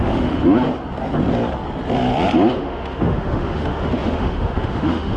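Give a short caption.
Off-road vehicle engine running on a trail, its pitch wavering up and down as the throttle is worked, over rumbling road and wind noise.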